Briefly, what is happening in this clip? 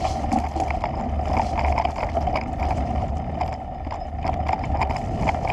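Movement noise from a camera carried along a bumpy dirt trail.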